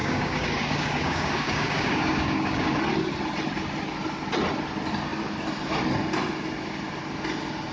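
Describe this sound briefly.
Hino Ranger concrete mixer truck running while it unloads concrete down its chute, its diesel engine a steady low hum under the turning drum.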